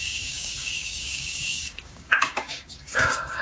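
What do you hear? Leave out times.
Morphe Continuous Setting Mist spraying onto the face.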